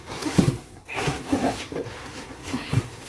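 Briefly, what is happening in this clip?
Packaging being handled while a boxed PVC figure is taken out: irregular rustling with a few short, dull knocks.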